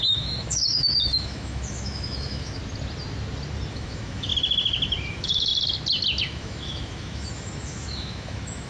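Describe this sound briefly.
A songbird singing in three short bursts of high chirps and trills, over a low steady rumble of distant road traffic.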